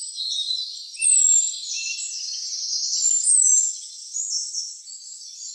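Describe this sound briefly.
High-pitched nature ambience of chirping and trilling.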